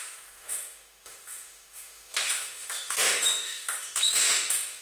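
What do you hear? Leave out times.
Table tennis rally: the ball clicks sharply and irregularly off the bats and the table.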